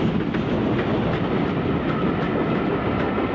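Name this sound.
steam train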